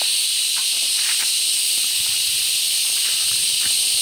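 A steady, high-pitched drone of cicadas in the surrounding vegetation, loud and unbroken. Under it come faint scattered crunches and ticks of footsteps on dry leaves and twigs.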